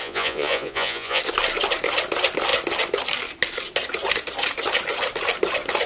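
Cake batter of eggs, sugar and margarine being beaten by hand in a bowl. The utensil scrapes and clicks against the bowl in quick, even strokes, about five a second.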